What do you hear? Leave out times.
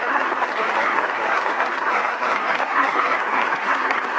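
Large audience applauding steadily in a lecture hall, a dense, even clapping that lasts throughout.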